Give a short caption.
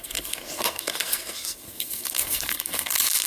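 An Allen and Ginter baseball card pack being torn open by hand.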